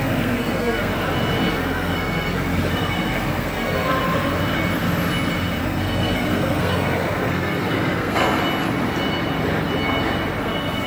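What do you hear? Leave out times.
CNC stone engraving machine running while its laser head marks a photo into a black granite plaque.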